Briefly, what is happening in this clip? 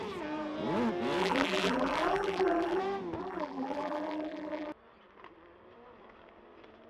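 Rallycross cars racing at full throttle. Open-wheel buggies pass close, their engines rising and falling in pitch through gear changes.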